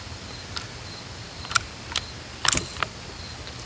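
Sharp metallic clicks from the bolt action of a single-shot Keystone Cricket .22 rifle being opened, reloaded and closed. There are about five clicks spread over a few seconds, the loudest about three-quarters of the way through.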